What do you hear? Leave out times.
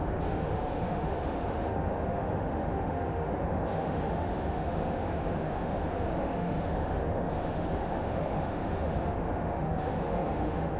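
Spray booth's ventilation fans running with a loud, steady rush.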